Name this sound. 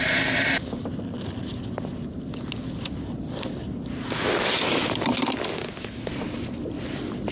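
wind and handling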